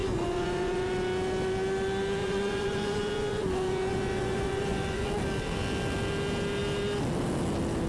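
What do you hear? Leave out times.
Kawasaki Ninja ZX-10R inline-four engine at full throttle, accelerating hard through the gears.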